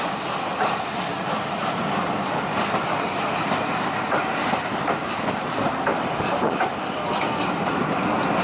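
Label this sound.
steam locomotive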